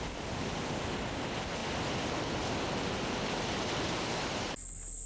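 Sea surf and wind on the microphone: a loud, dense rushing noise. Near the end it cuts off suddenly to a quieter, steady high-pitched hiss.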